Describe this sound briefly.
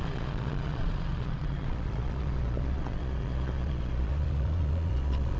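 A 4x4 vehicle driving along a rough dirt track, its engine running with a note that shifts up and down as the revs change, over steady tyre and road noise with a few light knocks.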